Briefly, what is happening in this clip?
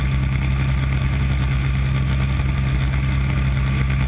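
Engine of a small single-seat Mini Corvette race car, heard from onboard, running hard at a steady pitch, with loud wind and road noise.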